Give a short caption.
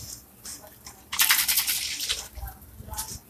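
Light clinks and knocks of a mixer jar and steel utensils being handled.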